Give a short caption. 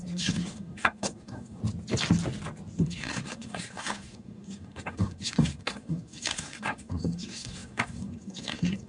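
Thick glossy pages of a large photobook being turned and handled: a string of paper swishes and rustles, with soft ticks and taps in between.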